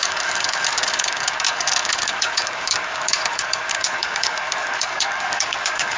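Plastic screen bezel of a CyberPower Fangbook III HX6-146 laptop snapping back onto the lid: many sharp, irregular clicks as its clips are pressed into place around the edges, over a faint steady hum.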